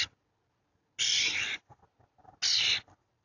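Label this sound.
cowbird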